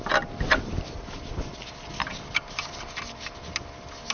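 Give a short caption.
Irregular knocks, clunks and rattles of a riding mower's air cleaner, engine shroud and hood being fitted back on by hand.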